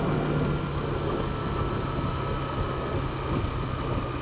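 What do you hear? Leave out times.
Motorcycle engine running as the bike is ridden along the road, a steady low note with road and wind noise.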